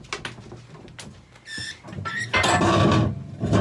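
Budgerigar screeching loudly as it is caught and held in the hand: a short call about two seconds in, then a harsh outburst, and another just before the end.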